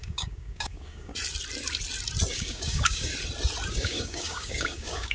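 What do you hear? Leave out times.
Lumps of solid desi ghee dropping from a clay bowl into an aluminium karahi with soft plops and clicks.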